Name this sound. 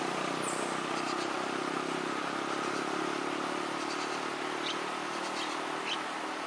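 motor vehicle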